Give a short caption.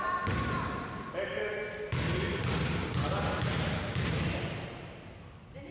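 Basketball bouncing on a hardwood court in a large gym hall, with players' voices calling out in the background.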